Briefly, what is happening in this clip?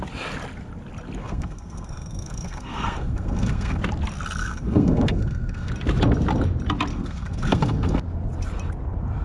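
Wind rumbling on the microphone over water lapping and splashing against a plastic kayak hull, with scattered light knocks.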